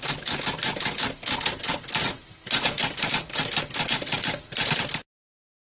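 Typewriter typing: a fast run of keystroke clicks with a short break midway, stopping shortly before the end.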